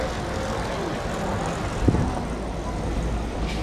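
Street ambience: a steady low rumble of vehicle traffic, with a single thump about two seconds in.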